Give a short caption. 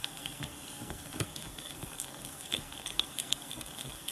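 French bulldog gnawing and chewing a hard dried cow-stick chew.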